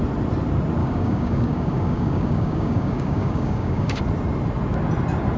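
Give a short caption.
Steady airliner cabin noise: the even low rush of the engines and airflow heard inside the passenger cabin.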